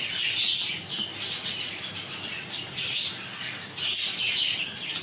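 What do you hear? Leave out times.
Chopped onions and green chillies sizzling as they are tipped into hot oil in a steel karahi, the sizzle surging again and again as more pieces drop in.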